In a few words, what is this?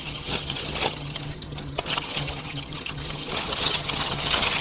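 plastic bag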